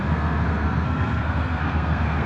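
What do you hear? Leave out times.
Steady engine drone.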